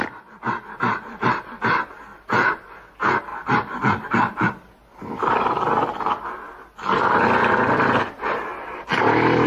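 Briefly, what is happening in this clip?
Gorilla calling: runs of short, quick calls alternating with longer, loud calls.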